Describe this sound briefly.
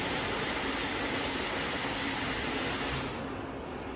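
Automatic multi-shaft tape cutting machine running with a steady mechanical hum.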